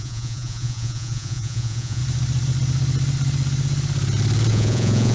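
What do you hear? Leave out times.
A vehicle engine running that fades in.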